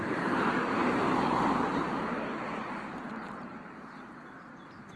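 A car passing on the road, its tyre and engine noise swelling to a peak and then fading away over a few seconds.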